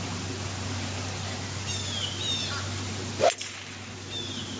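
Golf club striking a ball off the tee: one sharp crack about three and a half seconds in. Short, falling bird chirps repeat around it.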